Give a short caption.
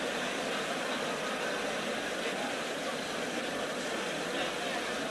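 Steady, even noise with no distinct events, like the hiss and hum of an old recording or a room's background noise.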